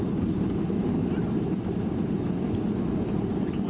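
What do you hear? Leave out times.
Steady low rumble inside the cabin of a Boeing 737 during the landing roll-out, from the engines and the wheels on the runway, with the spoilers deployed after touchdown.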